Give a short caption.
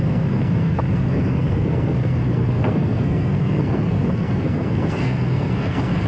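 Motorcycle running at a steady pace with wind rushing over the microphone and a low drone underneath.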